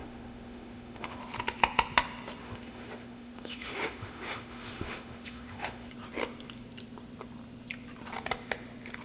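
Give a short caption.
A person biting and chewing snowballs of packed frost close to the microphone. The crisp crunching comes in bursts of sharp cracks, with pauses between bites.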